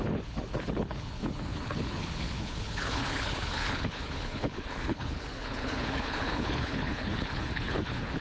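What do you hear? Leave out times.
Steady wind rush buffeting the microphone of a handlebar-mounted camera on a mountain bike riding fast downhill, mixed with the rumble of the tyres rolling over a gravel forest road.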